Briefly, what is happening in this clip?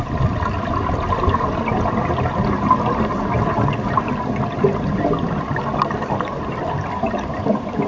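Scuba diver breathing through a regulator underwater.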